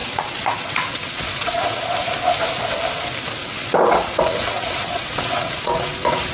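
Diced onion and red pepper sizzling steadily in hot oil in a frying pan, stirred with a utensil that clicks and scrapes against the pan, with a louder scrape about three and a half seconds in.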